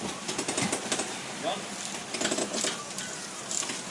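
Indistinct talk from several men over the steady hum of the boat's engine idling, with scattered knocks and clatter on deck.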